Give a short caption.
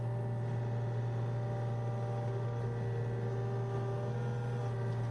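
Yanmar VIO35 mini excavator's diesel engine running steadily under load, with a hydraulic whine whose tones shift as the boom and bucket move.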